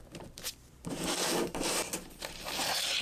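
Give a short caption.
Small magnetic balls clicking and clinking as they snap together, with short bursts of scraping and rattling as rows of them are slid and pressed across a hard tabletop into flat sheets.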